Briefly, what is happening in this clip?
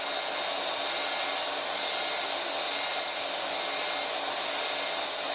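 A power tool running steadily in a workshop.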